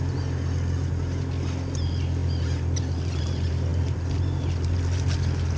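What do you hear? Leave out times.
Boat's outboard motor idling steadily as a low hum.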